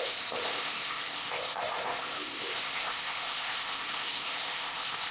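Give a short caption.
Ground onion, tomato, ginger, garlic and chilli paste sizzling in oil in a nonstick pan while a wooden spatula stirs it, scraping and tapping the pan now and then.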